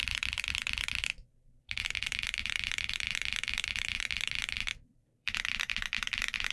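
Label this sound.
mechanical keyboard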